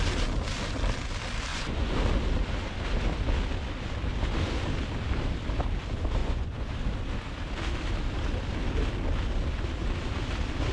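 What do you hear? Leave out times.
Storm wind of 30-plus mph gusting against a tent, with a loud, steady rumble of wind on the microphone.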